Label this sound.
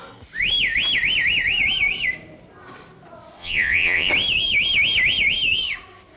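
whistle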